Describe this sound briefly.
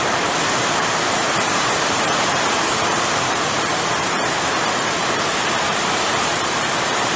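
Steady rain falling, an even hiss with no let-up.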